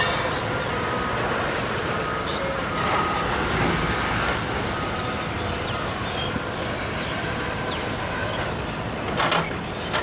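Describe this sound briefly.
Steady low rumble of engines and road traffic, with a few sharp clicks and knocks.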